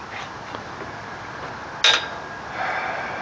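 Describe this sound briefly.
A bottle of Mad Dog 20/20 being handled and chugged.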